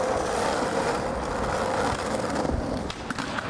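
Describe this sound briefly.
Skateboard wheels rolling over street asphalt: a steady rolling rumble with occasional clacks of the board.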